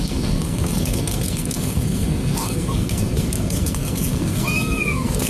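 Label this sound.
kitten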